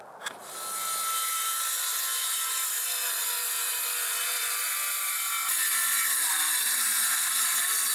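Handheld circular saw starting up about half a second in and cutting along a wooden log beam, a steady whine of the motor and blade in the wood that gets louder about five and a half seconds in.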